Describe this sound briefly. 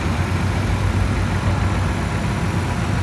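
Farm tractor engine running steadily while hitched to a weight-transfer pulling sled, a steady low engine note with no revving.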